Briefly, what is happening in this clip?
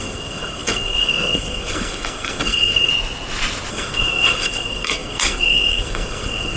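Crickets chirping in short high trills with gaps between them.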